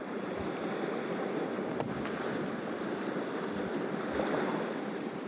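Steady wash of sea waves breaking on a shore.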